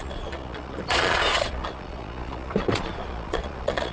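Ryobi cordless drill briefly driving, backing a screw out of a steel switch chassis in one short burst about a second in, followed by a few sharp clicks and knocks of metal parts being handled.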